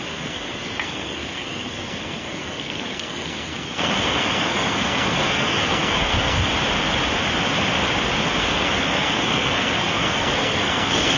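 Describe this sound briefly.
Shallow stream rushing over and around boulders.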